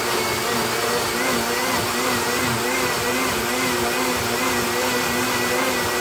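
Blendtec blender motor running steadily, pureeing cooked broccoli and its stock into a smooth soup. A loud, even whir with a motor whine that wavers slightly up and down in pitch.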